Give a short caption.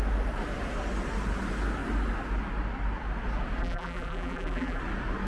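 Road traffic on a busy street.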